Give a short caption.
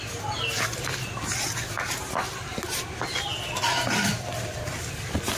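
A stick dragged and flicked over a concrete yard, scraping and tapping irregularly.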